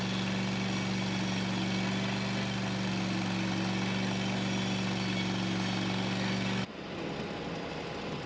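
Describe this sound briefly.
Norwood portable bandsaw mill's gas engine running steadily under load while the saw head makes a pass along a large walnut log.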